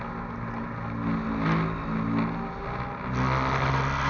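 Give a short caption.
Onboard sound of a vehicle engine driving slowly over a rutted, muddy dirt track.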